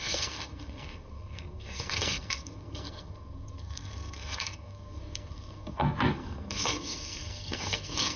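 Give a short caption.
Paper handled close up: rustling, crinkling and tearing, with scattered sharp taps and clicks as craft tools and a glue bottle are picked up and set down.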